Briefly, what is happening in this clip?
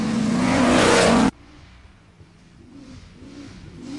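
Cross-country rally cars running flat out on a dirt track, each engine growing steadily louder as the car approaches, its note rising and dipping with the throttle.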